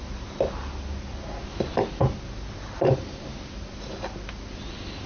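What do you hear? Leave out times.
A mixing utensil knocking and clinking against a bowl at irregular intervals as chopped pistachios are stirred roughly through flour.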